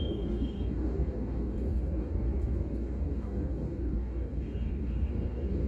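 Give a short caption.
CTA 5000-series rapid-transit car running along the track, heard from inside the car: a steady rumble of wheels and motors.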